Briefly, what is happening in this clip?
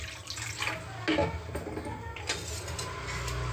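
Water poured into hot cooked masala in a pan to make the gravy, running and sizzling.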